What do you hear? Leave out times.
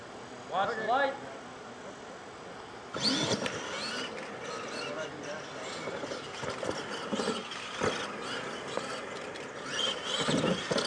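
RC monster trucks racing on a dirt track.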